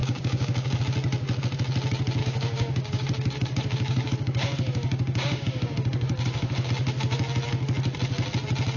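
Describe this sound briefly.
Sport ATV engine idling steadily and loudly close by.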